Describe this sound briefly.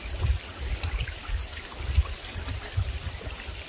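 Shallow rocky creek trickling steadily, with irregular low thuds and light splashes of footsteps wading through the water.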